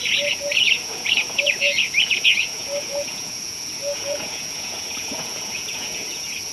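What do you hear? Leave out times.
Wild birds chirping and calling over a steady high-pitched hiss.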